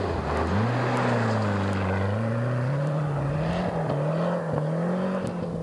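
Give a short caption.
Mitsubishi Starion rally car driven hard on loose sandy gravel, its engine revving up and dropping back again and again through gear changes and throttle lifts.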